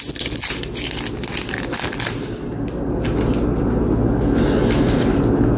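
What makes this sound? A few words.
booster pack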